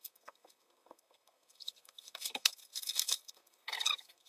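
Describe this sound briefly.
Scattered small metallic clicks and rattles, bunched into a few clusters, of caliper bolts being handled and threaded by hand into a new front brake caliper.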